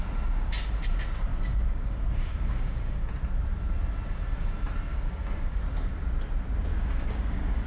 soundmap: köln/ nrw
verkehrsgeräusche im fahrzeug, im dichten nachmittags verkehr auf der rheinuferstr, parallel fahrt zu baustelle rheinauhafen
project: social ambiences/ listen to the people - in & outdoor nearfield